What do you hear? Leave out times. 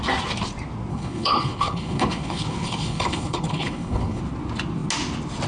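Plastic wiring-harness connectors and clips being pushed back into place on a car's radiator fan assembly: scattered sharp clicks and light clatter.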